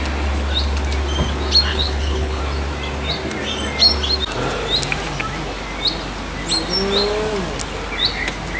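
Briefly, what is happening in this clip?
Small birds chirping, with many short, high calls scattered throughout.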